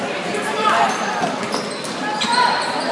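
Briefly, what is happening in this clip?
Basketball dribbled on a hardwood gym floor, with spectators' voices and shouts carrying through the large gym.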